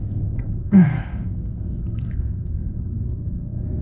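A man's short grunt with a falling pitch about a second in, over a steady low rumble, and a sharp click near the end.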